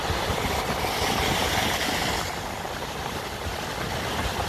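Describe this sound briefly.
Sea surf on a sandy beach.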